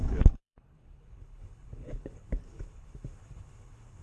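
A voice over the boat's running noise for the first half-second, cut off suddenly, then quiet with a faint steady hiss and a few faint scattered taps and knocks about two to three seconds in.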